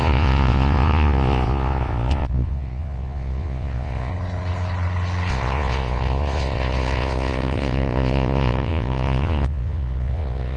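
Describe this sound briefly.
Light propeller training plane flying over the airfield, its engine and propeller giving a steady drone that slowly rises and falls in pitch.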